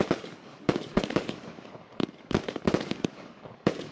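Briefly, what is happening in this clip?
China Label Silver Explosion firework firing shot after shot.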